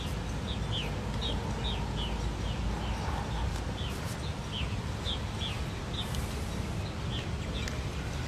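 A small bird chirping over and over, short falling chirps about two a second, over a steady low outdoor rumble.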